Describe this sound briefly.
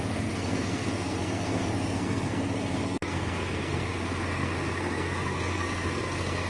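Eicher 485 tractor's three-cylinder diesel engine running steadily under load as it drives a thresher through its PTO shaft.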